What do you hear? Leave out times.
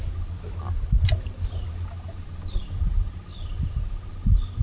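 Insects trilling steadily, a fine continuous pulsing chirr, over a low rumble.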